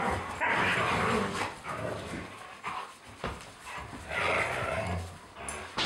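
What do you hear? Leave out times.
Several huskies barking and yipping in a handful of short bursts.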